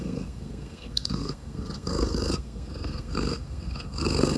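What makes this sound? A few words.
cat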